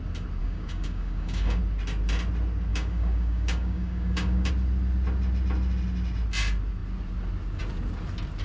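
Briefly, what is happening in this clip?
Chevrolet C5500 dump truck's Duramax diesel running as it pulls a gooseneck trailer, a steady deep rumble.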